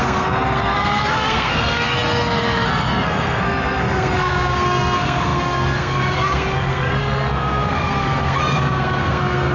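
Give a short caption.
The brushless 2204 motor and 6x3 propeller of a SonicModell AR Wing flying wing, whining in flight. Its pitch wanders slowly up and down.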